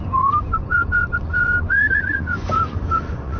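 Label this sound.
whistling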